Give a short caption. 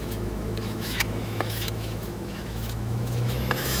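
A filler spreader scrapes and folds two-part body filler and hardener on a mixing board, in short scratchy strokes with the odd click. A steady low hum runs underneath.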